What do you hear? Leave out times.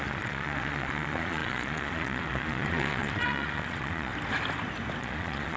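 Steady sloshing and lapping of lake water stirred up by a swimming dog.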